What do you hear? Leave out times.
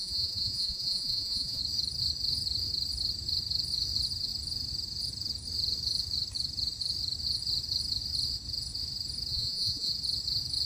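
Insects trilling in a steady high chorus with a fine rapid pulse, over a low rumble.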